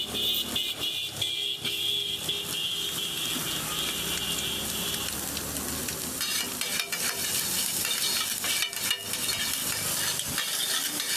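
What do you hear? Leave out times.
Egg and chopped vegetables sizzling on a large flat iron griddle while metal spatulas scrape, stir and chop them, with frequent sharp clacks of the spatula edges on the iron.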